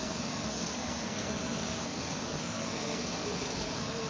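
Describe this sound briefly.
Welding arc at the torch of an automated welding carriage laying a continuous weld along steel plate: a loud, steady hiss with a faint hum beneath it.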